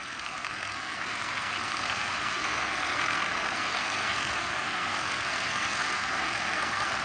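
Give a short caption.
Vintage farm tractor engines running steadily as they plough a field.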